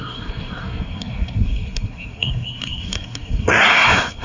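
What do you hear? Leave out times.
A songbird repeating short, high chirps at one pitch over a low background rumble.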